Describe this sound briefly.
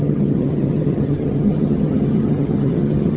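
Steady engine and airflow drone of an airliner heard from inside the cabin on approach to landing, with a low, even hum.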